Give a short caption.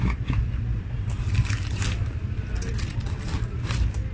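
Close-miked paper crinkling and rustling as a crumpled paper wrapper is handled by a hand taking food.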